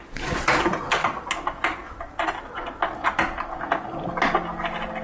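Irregular light plastic clicks and taps from hands fitting two cables into their connectors at the back of a Bambu Lab AMS feeder unit and handling its plastic housing.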